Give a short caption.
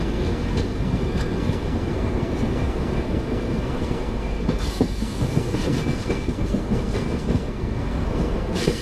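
Express train running on the rails, heard from inside a passenger coach as a steady rumble of wheels on track.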